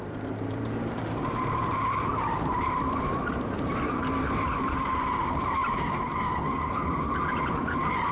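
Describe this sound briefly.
Stock Ford Escort driven hard through an autocross course, heard from inside the cabin.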